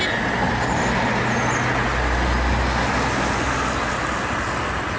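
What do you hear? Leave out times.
Road traffic passing on a multi-lane road.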